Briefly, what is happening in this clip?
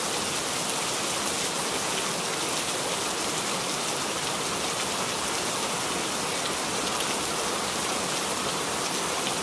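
Steady rainfall: an even, unchanging hiss of rain with no breaks or swells.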